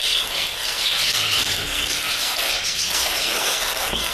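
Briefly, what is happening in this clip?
A roomful of budgerigars chattering and chirping over the rasping, rattling turn of a hand-cranked rotary grater shredding boiled eggs.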